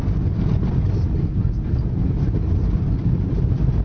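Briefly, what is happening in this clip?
Steady low rumble of a car driving on an unpaved dirt road, heard from inside the cabin: engine and tyres on the rough surface.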